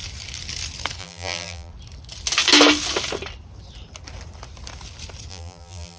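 Hands pulling succulents from a lava-rock and gravel bed: light crackling and rustling of fleshy leaves, stems and stones, with one loud crunching crack about two and a half seconds in.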